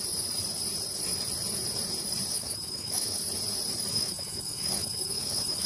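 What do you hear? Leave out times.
Ultrasonic welding machine for non-woven fabric running steadily: a constant high-pitched whine over a low machine hum as the fabric feeds through the welding heads.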